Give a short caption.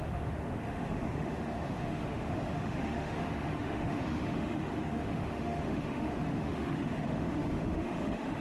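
Diesel engine of an inland tanker barge passing close by, a steady low rumble with a faint steady hum in it, over wind and river water.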